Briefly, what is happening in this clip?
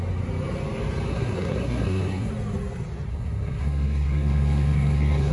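Caterpillar 3306 inline-six diesel in a heavy truck, running under load.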